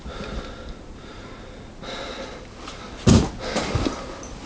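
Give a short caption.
Rustling and handling noises of a person moving about a small room.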